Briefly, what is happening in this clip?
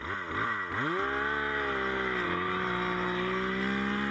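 Gas-powered ventilation saw cutting a vent hole in a burning building's roof.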